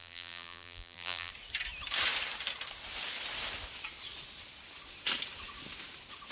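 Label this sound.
insects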